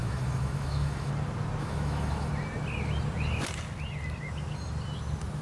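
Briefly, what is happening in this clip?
Golf iron striking a ball.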